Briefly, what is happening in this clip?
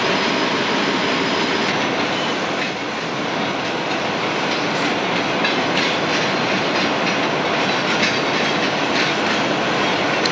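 A Bombardier LRC locomotive running steadily at close range: a constant hum over a loud rumble.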